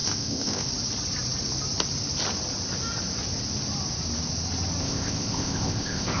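A steady, high-pitched chorus of insects droning in the temple trees, over a low background rumble. Two sharp clicks about two seconds in.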